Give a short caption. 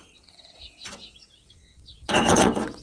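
Scattered metal clicks and knocks from small steel parts and tools being handled at a bench vise.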